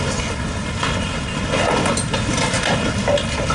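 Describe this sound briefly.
A room of people writing quietly: scattered small taps and rustles of pens and paper over steady room noise.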